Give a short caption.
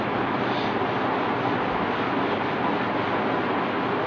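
Whiteboard being wiped clean: steady rubbing of the eraser across the board's surface.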